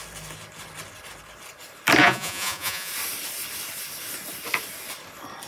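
A paper tissue being handled: one sudden loud swish about two seconds in, then softer rustling of the tissue.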